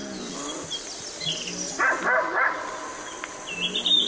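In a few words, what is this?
cow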